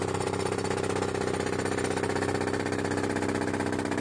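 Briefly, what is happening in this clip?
Compressor-fed pneumatic breaker (jackhammer) hammering continuously into the soil at the bottom of a hand-dug well.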